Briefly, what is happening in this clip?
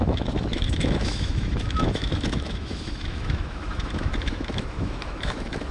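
Mountain bike riding along a dirt singletrack: tyres rolling over the trail with many small rattles and clicks from the bike, under a steady low rumble of wind on the microphone.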